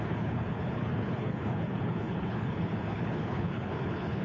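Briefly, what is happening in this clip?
Steady rumble of road and engine noise heard inside a moving car's cabin.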